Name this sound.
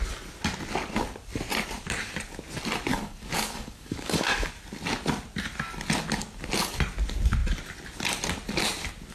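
slime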